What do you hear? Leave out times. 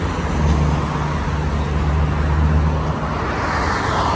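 Road traffic: cars passing one after another, each swelling and fading with a tyre-and-engine rush.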